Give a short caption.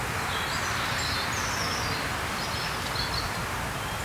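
Outdoor ambience.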